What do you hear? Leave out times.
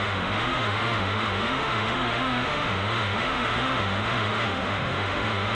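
Loud engine of a Yamaha off-road vehicle running under load, its revs rising and falling over and over as the throttle is worked through sandy terrain.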